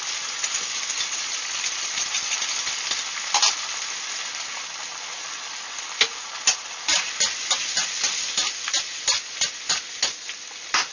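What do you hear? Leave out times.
Food sizzling in a hot metal wok while a metal spatula scrapes and knocks against it in quick strokes.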